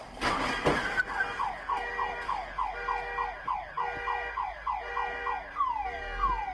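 A loud crunching impact about half a second in as an SUV hits a parked car, then a car alarm going off. The alarm gives repeating falling chirps, about four a second, which change to slower, longer falling sweeps near the end.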